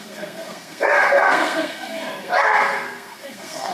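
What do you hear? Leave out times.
A dog barking.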